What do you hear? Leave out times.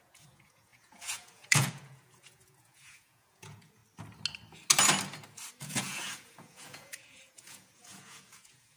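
Hand tools working on a bare car engine block: a wrench turning bolts and metal parts being handled, with scattered clicks and scraping.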